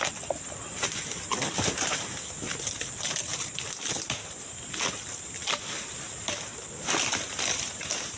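Harvesting blade chopping repeatedly into the frond bases and fruit-bunch stalk of a young oil palm: a string of sharp, irregular strikes, bunched closer together near the end.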